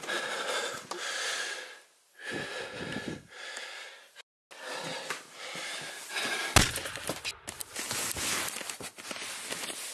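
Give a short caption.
A person's heavy, uneven breathing close to the microphone in a small room.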